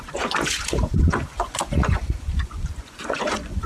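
Wind buffeting the microphone in irregular low gusts, with small waves slapping against the hull of a small fishing boat.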